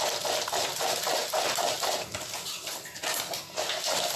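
Silicone spatula pushing and scraping blended fruit pulp through a plastic sieve: a quick, rhythmic run of wet squishing strokes, several a second, with a couple of sharper taps about three seconds in.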